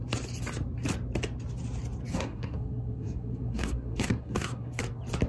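A deck of oracle cards being shuffled by hand: a run of light, irregular card snaps and flicks, several a second.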